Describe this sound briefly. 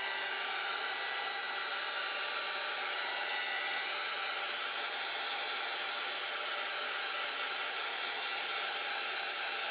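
Craft heat tool running steadily, blowing hot air to dry a layer of watercolor paint. It makes an even rush of air with a steady motor whine.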